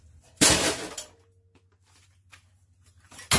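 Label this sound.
metal parts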